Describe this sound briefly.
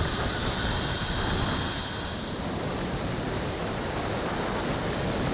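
The model Vulcan's four JetsMunt 160 model gas turbines running, heard from a camera on the airframe: a steady rush of jet noise and airflow with a thin high turbine whine.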